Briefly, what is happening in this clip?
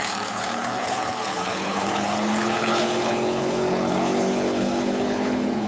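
Cars launching off a drag-strip start line and accelerating hard down the track.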